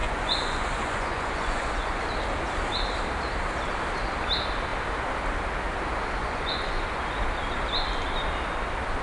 Hohenkammer, Munich 德國 - In the woods
In the woods